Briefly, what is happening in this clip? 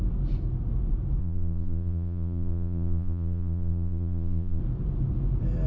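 Steady low road and engine rumble heard from inside a moving car's cabin.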